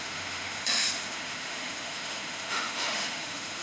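Sugar syrup simmering in a pan with lumps of ghee melting in it: a steady low hiss, with a sharp click about a second in and another near the end.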